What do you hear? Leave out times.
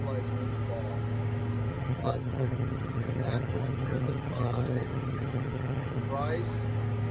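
Tractor engine running at a steady speed, heard from inside the cab as a low, even drone under a man's talking.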